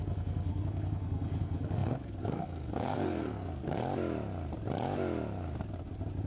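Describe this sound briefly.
Yamaha TDM 900's parallel-twin engine idling steadily, with the throttle blipped in two clusters.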